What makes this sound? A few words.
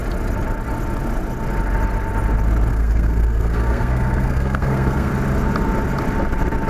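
vehicle engine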